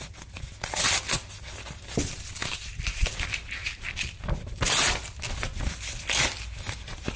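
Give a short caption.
Paper ripping in a series of tears.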